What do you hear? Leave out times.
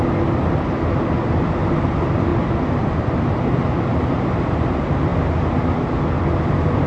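Montréal Metro Azur rubber-tyred train running through a tunnel, heard from inside the car.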